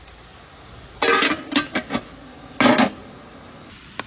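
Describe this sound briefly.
A metal ladle knocking and clinking against cookware.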